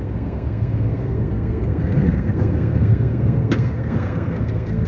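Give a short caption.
An engine running steadily: a low hum whose pitch lines shift only slightly, with a few scattered clicks.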